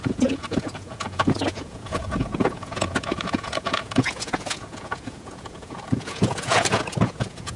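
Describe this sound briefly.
Scattered clicks, clinks and short rattles of metal parts and hand tools being picked up, set down and fitted on a wooden workbench during assembly of a benchtop belt and disc sander.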